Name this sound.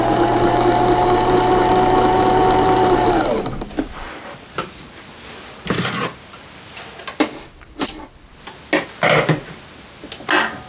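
sewing machine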